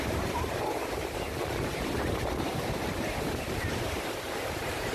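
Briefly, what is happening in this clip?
Wind buffeting the microphone over the rush of sea water and waves.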